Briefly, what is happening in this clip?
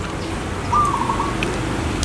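Birds calling outdoors.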